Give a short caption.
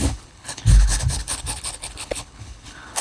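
Pencil sketching on sketchbook paper.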